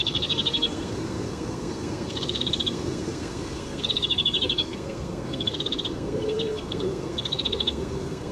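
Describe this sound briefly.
Several songbirds chirping and singing together.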